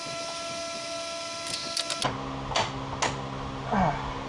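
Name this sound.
car parts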